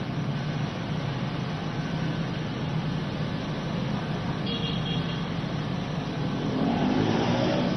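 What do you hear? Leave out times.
Street traffic: a steady wash of motorcycle and car engines passing.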